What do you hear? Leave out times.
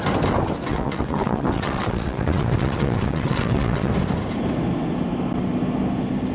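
A small boat on its trailer being towed along a road: wind and road rush with frequent rattles and knocks from the boat and trailer.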